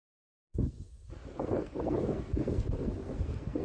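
Silent for under a second, then wind buffeting the microphone, a rough, uneven low rumble.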